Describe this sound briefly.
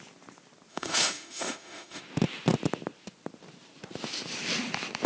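Rustling and handling noise from bedding fabric and the camera being moved, in scattered short scrapes and clicks.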